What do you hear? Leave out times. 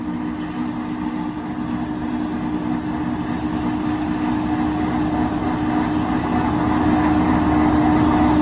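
Approaching 3TE10UK three-section diesel locomotive hauling a freight train: the steady drone of its two-stroke diesel engines grows gradually louder as it nears.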